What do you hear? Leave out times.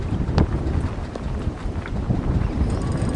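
Wind buffeting the microphone over water washing and splashing past the hull of a sailboat under way.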